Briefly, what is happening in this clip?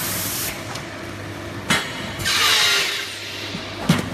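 TQC-750 corn starch food box forming machine running through its cycles: a sharp knock.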